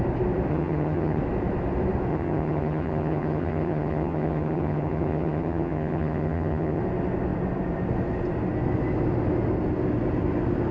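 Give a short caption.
Heavy goods vehicle cab noise while driving slowly: the diesel engine's steady drone with tyre and road noise, picked up inside the cab.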